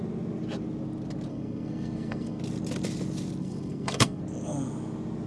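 A fishing boat's engine running at a steady low hum, with a few small clicks and one sharp knock about three and a half seconds in from tackle being handled on deck.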